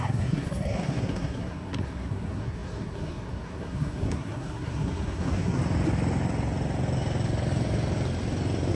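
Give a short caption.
Steady low rumble of wind on the microphone over outdoor beach ambience, with no distinct event.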